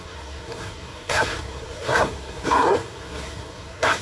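A zipper being pulled in three quick strokes about a second apart, the last the longest and loudest.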